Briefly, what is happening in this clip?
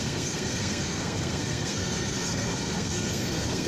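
Long freight train's wagons rolling past at close range: a steady, unbroken rumble of steel wheels on rail.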